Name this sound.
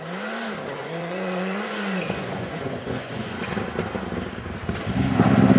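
car engine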